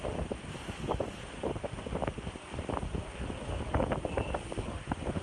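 Gusty wind buffeting the microphone on the deck of a sailing catamaran under way, over the rush of a choppy sea.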